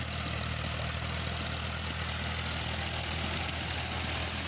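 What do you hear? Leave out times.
Powertrac 445 tractor's diesel engine running steadily as it works a paddy reaper through the field, a low even drone under a broad hiss. The sound slowly fades as the tractor moves away.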